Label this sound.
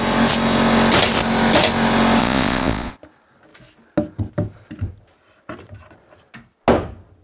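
nail gun, hammer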